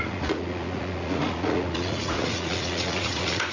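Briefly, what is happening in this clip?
Wire whisk stirring a liquid pink praline cream mixture in a stainless steel bowl as liquid cream is poured in, with a couple of sharp clinks of the whisk against the bowl. A steady low hum runs underneath.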